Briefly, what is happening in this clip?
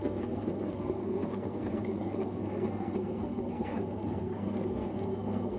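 Panasonic MK-SW200 tabletop wet grinder running, its motor humming steadily as the steel drum turns against the roller stone.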